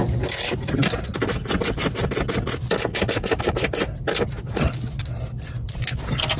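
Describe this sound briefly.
Hand ratchet clicking as skid-plate bolts are rechecked and snugged up.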